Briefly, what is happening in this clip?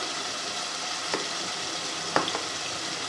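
Beef sizzling steadily as it fries in ghee with spices, with a few light spoon clicks as yogurt is mixed into the ground green chilli and coriander paste.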